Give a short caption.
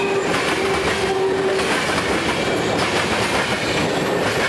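Freight train of tank cars and covered hoppers rolling past close by: a loud, steady rumble and clatter of steel wheels on rail.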